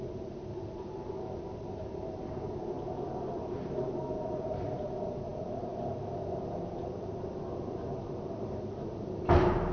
new year's eve afternoon, noise of bangers and other fireworks, someone smashes bottles in the bottle bank, noise of steps in the snow, planes crossing the sky and the noise of the gas heating
the city, the country & me: december 31, 2009